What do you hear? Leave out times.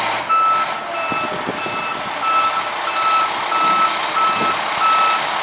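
Fire engine backing up.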